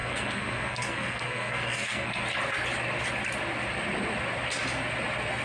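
Eating sounds: a boy biting and chewing fried pork held in his fingers, with scattered soft wet smacks and small clicks a second or so apart. A steady low hum runs underneath.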